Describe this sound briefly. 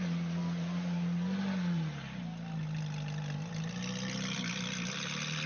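Ferrari 458 Italia's V8 engine running steadily at idle.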